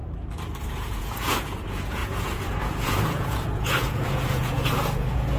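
Plastic sheeting rustling and crinkling in three short bursts as it is pulled off a wrapped tree root ball, over a steady low hum.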